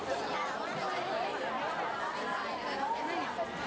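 Many voices talking over one another in a hall: steady crowd chatter with no single speaker standing out.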